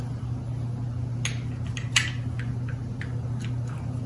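Small skate-wheel herb grinder being twisted by hand, giving a few faint, scattered clicks as it grinds dry cannabis flower, over a steady low hum.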